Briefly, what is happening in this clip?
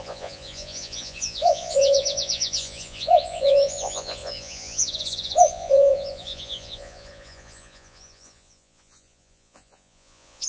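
Birds calling outdoors.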